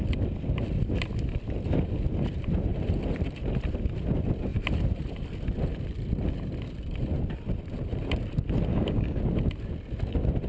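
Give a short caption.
Mountain bike rattling down a rocky track, its tyres running over loose stones, with scattered sharp clicks and knocks as the bike jolts over rocks. A heavy wind rumble on the microphone lies under everything.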